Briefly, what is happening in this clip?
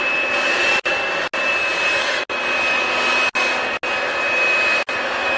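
Vacuum cleaner running steadily over carpet, picking up spilled sugar, with a high steady whine over its rushing noise.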